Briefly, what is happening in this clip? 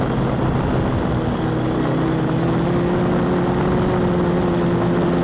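Four Multistar 2212 920kv brushless motors spinning 10x4.5 propellers on a 450 quadcopter, heard up close from the onboard camera as a loud, steady whine.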